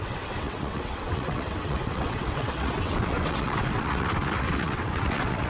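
Garib Rath Express coaches running at speed, heard from the open coach door: a steady rumble of wheels on rail with wind on the microphone. The wheel-on-rail clatter grows louder about halfway through.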